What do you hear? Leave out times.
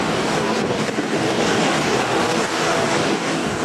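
Sea surf breaking and washing up over sand as an even hiss, with wind on the microphone.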